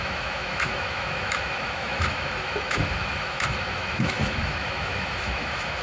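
Computer mouse clicking at a steady pace, about three sharp clicks every two seconds, as the page is scrolled, with a dull knock about four seconds in.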